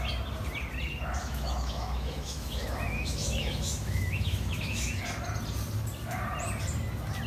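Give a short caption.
Wild birds singing: a string of short chirps and whistled glides.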